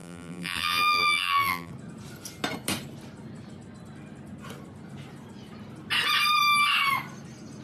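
A rooster crowing twice, each crow about a second long, with a sharp knock between them.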